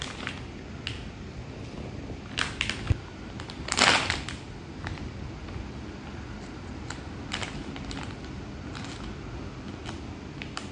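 Plastic candy bag crinkling and rustling as it is handled and opened, in scattered short crackles and clicks, with one louder crinkle about three and a half seconds in.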